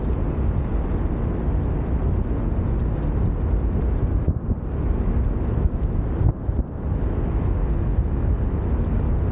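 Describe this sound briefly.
Steady rushing noise of a Onewheel Pint rolling at speed on asphalt.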